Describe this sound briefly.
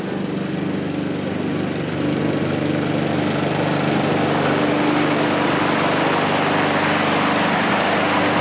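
Honda self-propelled walk-behind lawn mower running steadily while mowing.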